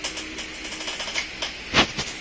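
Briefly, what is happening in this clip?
Hand-held phone handling noise: scattered light clicks and rubs.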